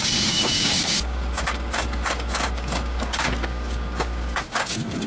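Workshop clatter: a run of sharp metallic clicks and clinks, with a steady low hum that starts about a second in and cuts off abruptly near the end.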